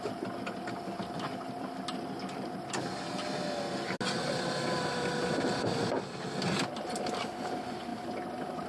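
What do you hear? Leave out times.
Boat's pot hauler winding a rope in over the side with a steady mechanical hum, with repeated knocks and clatter as the line and gear come aboard.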